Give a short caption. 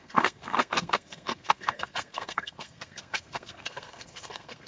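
A wooden toothpick scratching through dried black gouache into the wax-crayon layer beneath, on thick paper.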